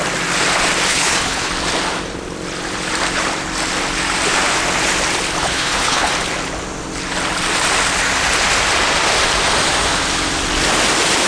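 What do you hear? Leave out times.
Passing oil/chemical tanker and pilot boat: a steady low engine hum with several tones under washing water and wind on the microphone.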